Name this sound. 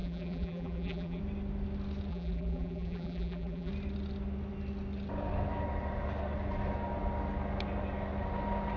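machinery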